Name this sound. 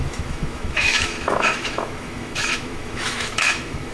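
metal parts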